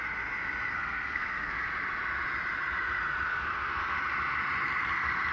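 OO gauge model Class 56 diesel locomotive hauling loaded MGR coal hoppers, its running noise on the track a steady whirr that grows slowly louder as the train approaches and passes.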